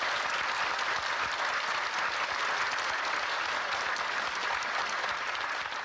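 Crowd applauding, a steady dense clapping.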